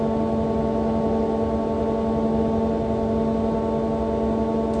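A steady hum made of several held tones, unchanging throughout.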